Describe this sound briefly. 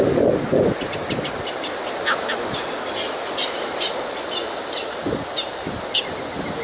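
Outdoor ambience at a waterhole: a steady hiss with irregular short gusts of wind buffeting the microphone.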